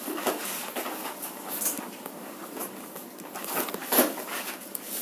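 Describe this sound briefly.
Chalk drawing on a blackboard: irregular scratches and short taps as lines are sketched, with a few sharper knocks of the chalk against the board.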